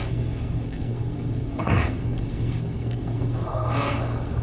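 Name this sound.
breathing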